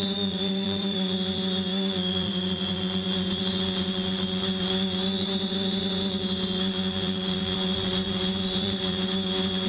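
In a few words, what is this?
quadcopter drone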